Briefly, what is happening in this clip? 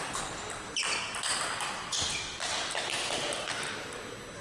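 Table tennis rally: the celluloid-type ball clicks sharply off the rubber-faced paddles and the table top in quick succession, about fifteen hits.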